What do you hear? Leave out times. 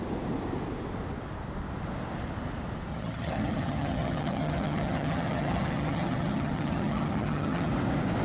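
Ocean surf breaking on a sandy beach and rocks, foam rushing up the shore. The roar swells and fades in long surges as each set of breakers comes in.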